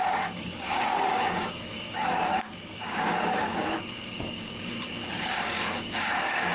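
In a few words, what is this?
wood lathe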